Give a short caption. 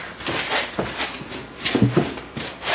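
Shoes scuffing and stepping on a hard bare floor in irregular strides, about half a dozen sharp scrapes and footfalls, as a man moves around in a slam-dance shuffle in a small, echoing room.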